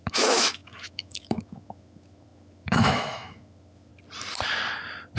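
A man breathing out and sighing close to a microphone, about four short breaths over a few seconds, with a few small clicks between them.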